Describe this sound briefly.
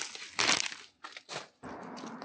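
A bag and loose rubbish being handled and crumpled by hand, in several separate bursts of crinkling.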